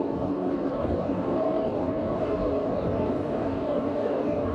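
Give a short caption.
Steady flight-deck noise of an Embraer KC-390 taxiing, its IAE V2500 turbofans at low thrust: a continuous hum carrying several steady tones, heard from inside the cockpit.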